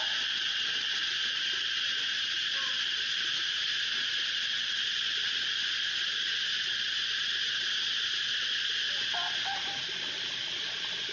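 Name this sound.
insects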